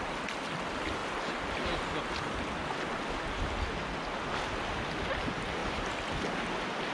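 Steady rush of river rapids water around a packraft, with a few faint taps scattered through it.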